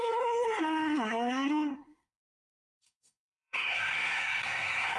Dinosaur sounds
beast, dragon, groan, growl, horror, monster, scary, screaming, tyrex, zombie